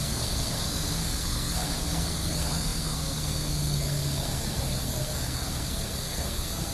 in the Park, next to the traditional market, Traffic Sound, Cicadas cry
Binaural recordings, Sony PCM D50
New Taipei City, Taiwan, 20 June, 10:42